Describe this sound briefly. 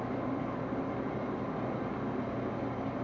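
An old metal lathe running.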